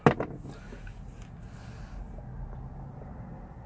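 A single sharp click just after the start, then faint, steady low background noise of a closed car interior.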